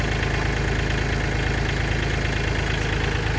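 Kubota L4018's three-cylinder direct-injection diesel engine idling steadily. A single sharp metallic knock comes near the end.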